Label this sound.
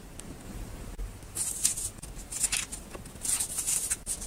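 cardboard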